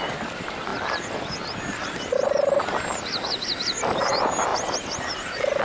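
A frog croaks twice, each a short pulsing call about three seconds apart. Small birds chirp quickly in between.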